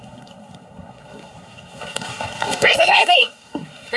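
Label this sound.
water splash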